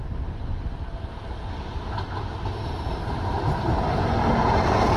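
Tyne and Wear Metrocar electric train approaching, its running noise of wheels on rails growing louder over the last two seconds as it nears.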